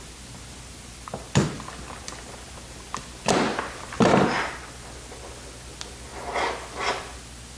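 Utility knife cutting and scraping through the rubbery inner insulation of a thick battery cable, with a few sharp knocks of the knife and cable on the workbench, loudest a little past the middle as the knife is set down. Softer scuffing follows near the end as the cut insulation is worked off the copper strands.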